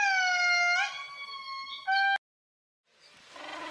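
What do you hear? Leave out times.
Ring-tailed lemur calls.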